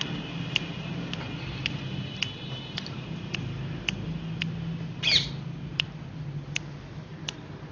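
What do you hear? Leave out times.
Ringneck parakeets squawking.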